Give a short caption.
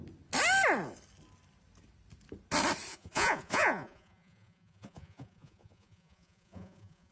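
Cordless power screwdriver driving screws inside an electric valve actuator's switch compartment, run in short trigger bursts: the motor whine rises and falls in pitch on each pull.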